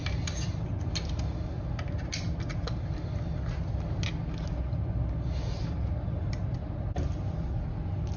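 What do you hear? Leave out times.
Light plastic clicks and taps from a pocket multimeter being handled and turned over in the hands.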